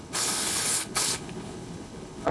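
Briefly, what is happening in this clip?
Spray wax (Kevin Murphy Touchable) misted from a can onto hair in three hissing bursts, two long and one short.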